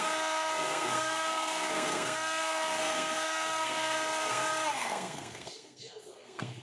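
Electric hand mixer beating cake batter in a bowl, its motor whining at a steady pitch, then switched off about four and a half seconds in, the whine falling as the beaters spin down. A brief knock follows near the end.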